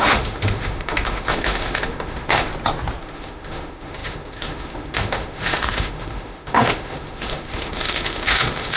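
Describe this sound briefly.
Crinkling and tearing of plastic wrapping and cardboard as a sealed trading-card hobby box is opened and its wrapped packs are pulled out: irregular crackles and rips.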